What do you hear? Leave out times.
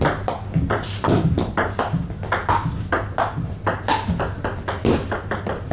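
Table tennis rally: the ball clicking off the bats and the table in quick alternation, a couple of the hits louder than the rest.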